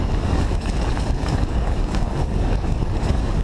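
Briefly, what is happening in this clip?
Wind rushing over the microphone during a fast mountain-bike descent, a steady loud low rumble mixed with the Trek Fuel EX 8's knobby tyres rolling over a dirt trail.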